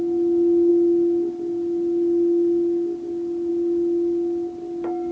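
Crystal singing bowl ringing a steady, nearly pure tone that swells and eases every couple of seconds as it is played. Near the end a bowl is struck, adding a brief brighter ring over the tone.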